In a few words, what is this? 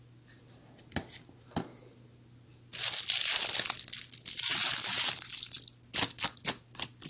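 food wrapper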